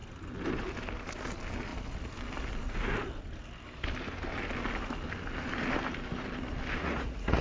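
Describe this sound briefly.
A mountain bike is ridden over a dirt trail and a wooden ramp: tyre noise and rattling from the bike, with sharp knocks where it hits bumps and the ramp. Wind rumbles on the microphone throughout.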